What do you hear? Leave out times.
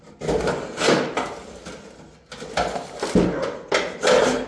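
Metal pry bar scraping and levering against the sheet-metal casing and coil frame of an air conditioner, a string of irregular scrapes and rattles with two sharper knocks.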